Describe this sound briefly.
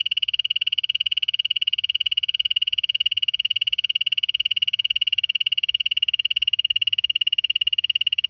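Yellow-banded poison dart frog (Dendrobates leucomelas) calling: three long, high-pitched trills.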